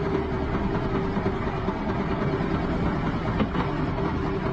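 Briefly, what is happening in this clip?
Tractor engine running steadily under the rear-mounted flail mower, with a steady hum through the engine noise.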